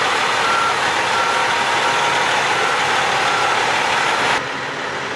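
Backup alarm on a heavy-haul truck beeping steadily, about three beeps every two seconds, over engine and road noise as the blade trailer is reversed. After about four and a half seconds it cuts to a quieter, steady truck engine idle.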